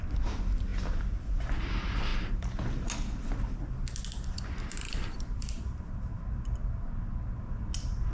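Close handling noises: a scatter of light clicks and scrapes, densest about three and a half to five and a half seconds in, as a chrome lettering badge is handled and a blade picks at the 3M double-sided tape backing on its back.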